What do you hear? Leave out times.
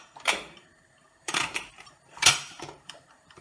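Stainless-steel pressure cooker lid being set on and locked onto the pot: several sharp metallic clacks and clicks.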